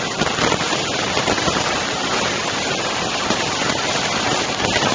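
Steady hiss of background noise, with a few faint clicks.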